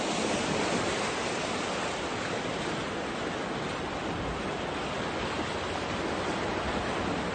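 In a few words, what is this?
rushing noise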